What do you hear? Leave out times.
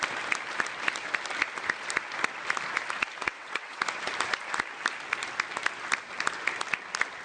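Large audience applauding, a dense patter of many hands with sharp, louder claps from someone close by.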